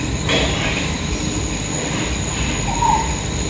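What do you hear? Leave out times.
Steady high-pitched insect drone, like crickets, over a low rumble of background noise.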